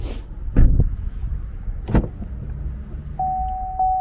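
A car door shut with a thud about half a second in, then a sharper click of a door latch, then the Holden Commodore's warning chime starting to ding steadily, about every half second, with the driver's door open.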